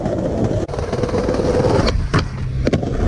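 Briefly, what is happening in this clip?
Skateboard wheels rolling over stone pavement, with sharp clacks of the board popping and landing: one early.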